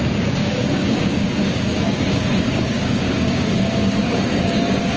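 Tatra KT3UA tram running at speed, heard from inside the car: a steady rumble of wheels on rail with a faint whine that rises slightly in pitch.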